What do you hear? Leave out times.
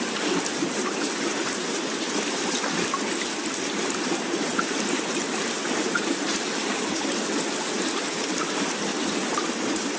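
Steady rushing water noise, even and unbroken, with no waves rising or falling and no distinct drops or splashes.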